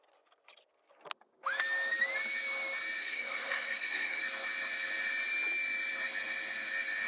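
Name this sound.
power tool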